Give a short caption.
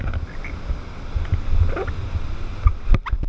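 Rushing whitewater and a small waterfall in a narrow rock gorge, heard close up with a deep rumble and scattered knocks.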